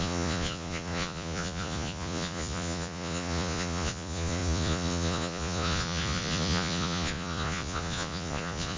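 Close-miked eating sounds played back at about five times normal speed: a fast, unbroken run of chewing, smacking and clicking mouth noises as Indian sweets are eaten.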